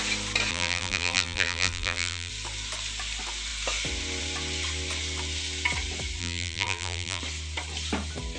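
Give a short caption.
Marinated chicken frying in hot oil in a metal pot, with a steady sizzle while a metal spoon stirs it, scraping and clinking irregularly against the pot.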